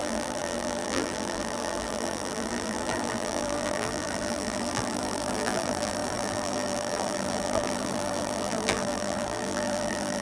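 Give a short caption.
Steady machine whir with a constant hum, broken by a few faint clicks and taps.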